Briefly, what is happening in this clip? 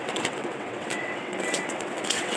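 Parcel wrapping being torn and pulled off by hand: paper and plastic tape crinkling and rustling.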